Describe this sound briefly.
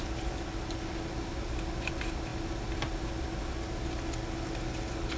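A small one-handed bar clamp being fitted and tightened onto the printer's metal frame: scattered sharp clicks and ticks.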